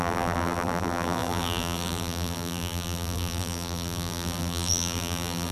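Outdoor ambience: a low, even rumble, with faint bird chirps from about one and a half seconds in.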